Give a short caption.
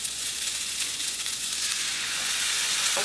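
Food frying in hot oil in a pan.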